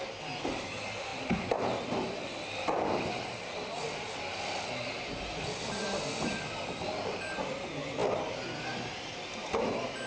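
Several 1/10-scale RC mini racing cars running laps on a carpet track: a busy, continuous mix of small-motor whine and tyre noise, with a couple of sharp knocks about one and a half seconds in.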